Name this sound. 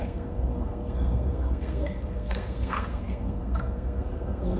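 water splash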